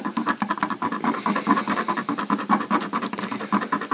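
Needle file rasping on a white metal miniature in rapid short strokes, filing away a leftover casting tag.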